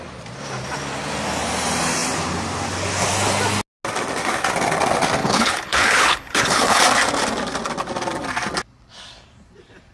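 A passing car's noise swelling for several seconds, then cut off abruptly; skateboard wheels rolling on concrete follow, with two loud clacks and a grind as the board strikes and slides along a concrete ledge, before that sound also cuts off abruptly.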